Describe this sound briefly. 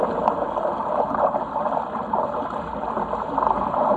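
Water rushing and gurgling along the hull of a Sigma 8 metre racing cruiser under sail, a steady wash.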